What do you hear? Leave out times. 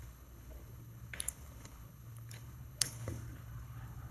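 Thick glossy slime, a mix of several store-bought slimes, being stretched, folded and pressed by hand in a glass bowl: soft wet squishing broken by five short sharp clicks.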